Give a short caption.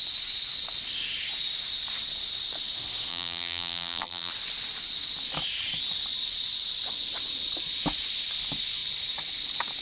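Rainforest insect chorus.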